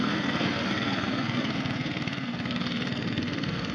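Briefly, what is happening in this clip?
Small pull-start engine of a homemade off-road go-kart running as the kart drives around, growing louder and fainter as it comes near and moves away.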